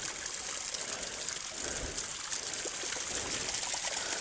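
Water trickling and pouring steadily from a water spout.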